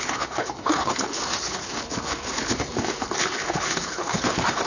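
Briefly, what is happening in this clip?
A cardboard box being handled and opened by hand: its flap and sides rustling and scraping, with irregular clicks and several sharper knocks as the parts inside are pulled out.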